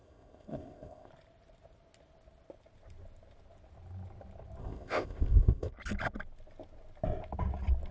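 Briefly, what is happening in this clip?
Muffled underwater sound picked up through a waterproof camera housing: a faint steady hum with scattered small clicks and low swishes of moving water.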